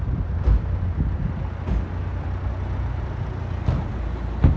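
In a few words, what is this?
traffic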